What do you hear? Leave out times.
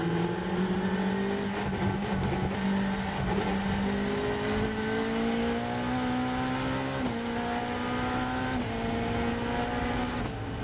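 Caterham racing car's Cosworth 2.4 four-cylinder engine under racing load, heard from the open cockpit with wind noise. The pitch climbs steadily through each gear and drops sharply at the gear changes and at the lifts for braking, several times over.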